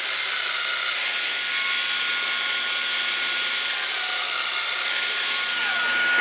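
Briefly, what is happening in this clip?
A run of sharp clicks and knocks.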